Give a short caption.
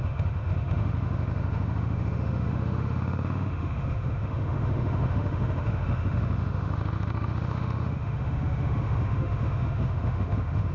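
Harley-Davidson Sportster 48's air-cooled 1200 cc V-twin running at low road speed, heard from the rider's seat. Its pitch rises and drops back a few times as the bike pulls away and eases off.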